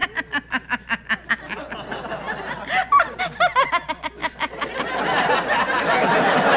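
A woman laughing hard in rapid, evenly spaced bursts. From about five seconds in, a louder, denser wash of laughter from many people swells up.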